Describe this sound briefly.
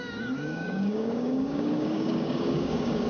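Electric motor of a Razor ride-on vehicle whining, its pitch rising as it speeds up from a start.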